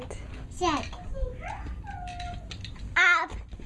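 A toddler's voice: short wordless babbling and calls, with one loud, high squeal about three seconds in.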